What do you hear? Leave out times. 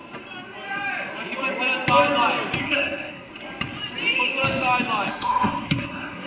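A basketball being dribbled on a hardwood gym floor.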